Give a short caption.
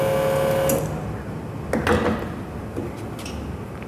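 La Marzocco espresso machine: a click.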